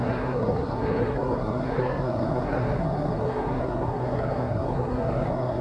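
Brigade white-noise reversing alarm giving a pulsing hiss that grows fainter as the listening point moves from behind the truck to its side, showing its directional sound. Under it, the Volvo truck's diesel engine idles steadily in reverse.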